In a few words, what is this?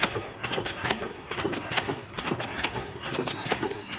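packing machine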